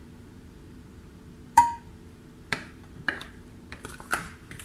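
Kitchen utensils and containers being handled on a worktop: a sharp clink with a short ring about two seconds in, then a few lighter clicks and knocks.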